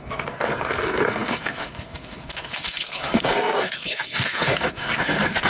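A spoon stirring and scraping in a stainless steel camping cup, with rustling and a few sharp clicks about halfway through.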